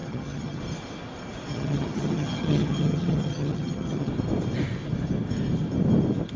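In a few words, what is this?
ambient noise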